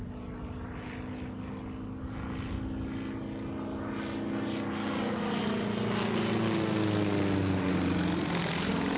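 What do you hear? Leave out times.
Yak-52's nine-cylinder Vedeneyev M-14P radial engine and propeller running hard in an aerobatic pass.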